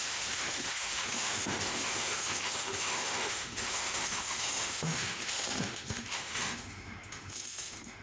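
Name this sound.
ladle and pot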